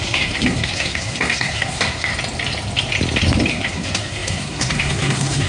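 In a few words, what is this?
frying food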